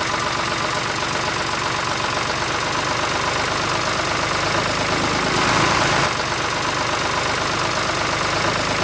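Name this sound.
engine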